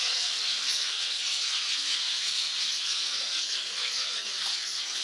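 Dense, unbroken chatter of a large flock of birds in the foliage: countless short chirps and squeaks overlapping into one loud, steady din.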